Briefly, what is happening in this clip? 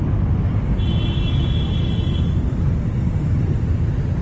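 Steady wind rumble on the microphone with road traffic noise while riding a bicycle along a road.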